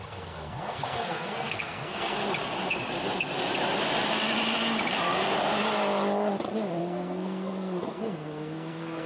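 Rally car passing close on a loose-surface forest stage: engine revving hard, with tyre noise on the dirt growing to its loudest about four to six seconds in. The engine note then steps down in pitch as the car moves away.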